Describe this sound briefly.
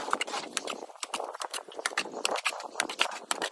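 Plastering trowel scraping and clicking against a mortar pan and the cement-rendered wall as cement mortar is scooped and applied: a rapid, uneven run of sharp clicks and scrapes.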